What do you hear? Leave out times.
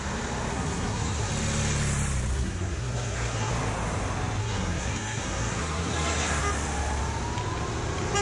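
Race convoy vehicles (team cars, a police motorcycle and an ambulance) driving past one after another, engines and tyres running on the road, with short horn toots.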